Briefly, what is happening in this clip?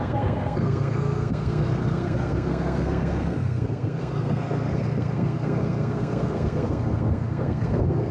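Motorcycle running at road speed, its engine a steady low hum under wind rushing over the microphone.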